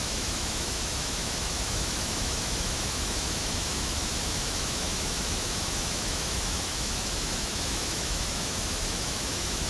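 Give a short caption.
Pink noise test signal played through a loudspeaker and picked up by an Audix OM7 dynamic microphone: a steady, unchanging hiss.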